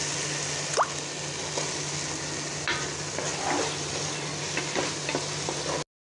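Vegetable masala frying and sizzling in a nonstick pan while a wooden spatula stirs and scrapes through it, with a few sharp knocks of the spatula against the pan. The sound cuts off abruptly about five and a half seconds in.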